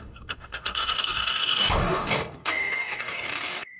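eHow's audio logo sting: a building flurry of bright, jingling chimes, a sharp hit about two seconds in and a second hit shortly after, then a single high ringing tone that fades out.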